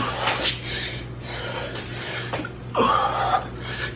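A man breathing hard and gasping with exertion in the middle of a set of burpees: two heavy breaths, one right at the start and one about three seconds in.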